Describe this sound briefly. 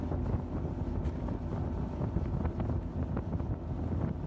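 Bass Cat bass boat running across a lake.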